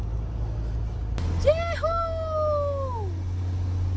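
Steady low rumble of a car's engine and tyres heard from inside the cabin while climbing a mountain road. About one and a half seconds in, a woman gives a long, high drawn-out exclamation that falls away at the end.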